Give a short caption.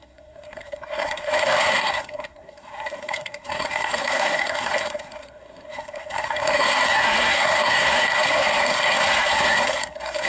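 Gammill longarm quilting machine stitching, its running speed rising and falling as the head is steered through the feather curves, with a few short pauses.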